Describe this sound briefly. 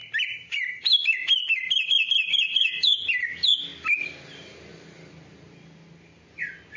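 Male greater green leafbird (cucak ijo) singing in two long runs of quick, varied chirps and whistles.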